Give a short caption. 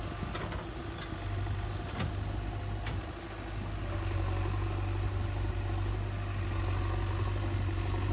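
JCB 3DX Super backhoe loader's diesel engine running steadily.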